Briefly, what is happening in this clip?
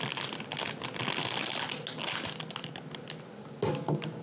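Plastic packaging bag crinkling as a squishy toy is squeezed and handled inside it.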